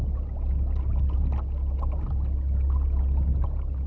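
Small waves lapping and splashing against the hull of a small round plastic boat, many little irregular slaps, over a steady low wind rumble on the microphone.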